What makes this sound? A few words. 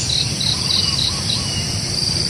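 insects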